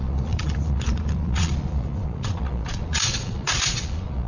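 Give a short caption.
Sharp clicks and snaps from ceremonial honor guards' drill movements and rifle handling.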